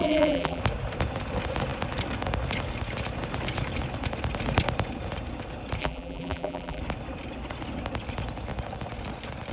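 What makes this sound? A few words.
golf cart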